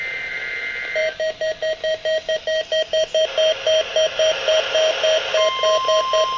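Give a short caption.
NOAA weather alert radio going off for the Required Weekly Test.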